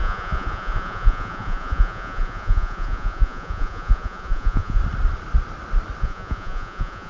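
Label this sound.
water lapping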